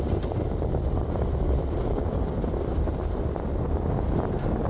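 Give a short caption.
Steady low rumbling noise with gusty buffeting, mostly wind on the microphone.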